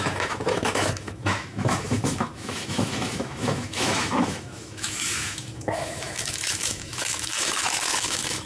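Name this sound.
card pack wrapper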